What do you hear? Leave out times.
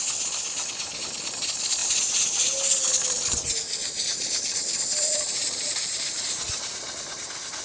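Pressure cooker venting steam at pressure.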